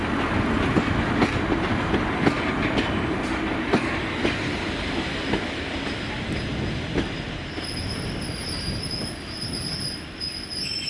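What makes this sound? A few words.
train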